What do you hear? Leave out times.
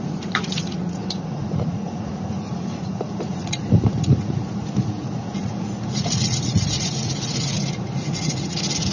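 Coarse P220 sandpaper rubbing hard on a motorcycle exhaust header pipe, scraping off caked-on dirt.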